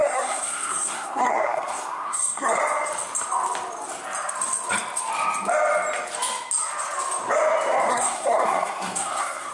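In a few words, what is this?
dog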